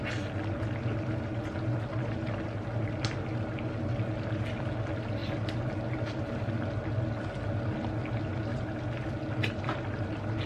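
Seafood stew in coconut milk simmering in a pan on a tabletop cooktop: a steady bubbling hiss over a low hum. Scattered small clicks and smacks of someone eating with their hands break in here and there.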